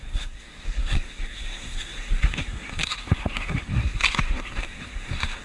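Footsteps crunching on beach pebbles and cobbles, irregular and more frequent in the second half, over a low rumble of wind on the microphone.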